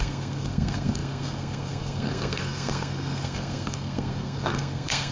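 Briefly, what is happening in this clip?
Small clicks and creaks of a ballpoint pen and a notebook being handled.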